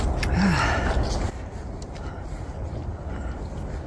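A person's breath, a gasp or short breathy vocal sound, in the first second and a half, followed by a quieter steady low rumble.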